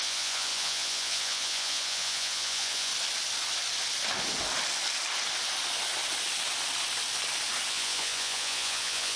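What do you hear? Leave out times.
Steady rush of running water at a pool.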